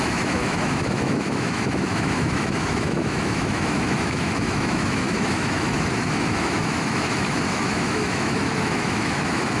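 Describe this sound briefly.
Steady rushing noise, even and loud.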